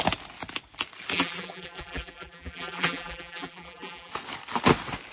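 Bubble-wrap packaging being handled and pulled open: a dense, irregular run of plastic crinkling and crackling.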